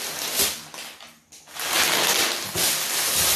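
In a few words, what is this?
plastic packaging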